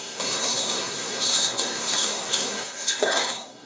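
Butter sizzling as it melts in a hot stainless steel pot while being stirred: the first stage of a roux for béchamel. The hiss fades near the end.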